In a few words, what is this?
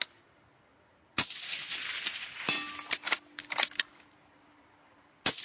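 rifle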